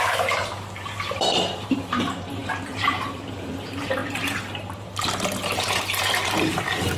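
Thinned mashed dal poured from a steel vessel into a steel pot of tamarind sambar, splashing steadily for about two seconds near the end. Earlier there is water splashing and one sharp clink of steel about a second in.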